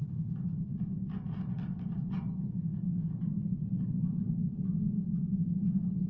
wind on a wire fence, Nodar Portugal
Castro Daire, Portugal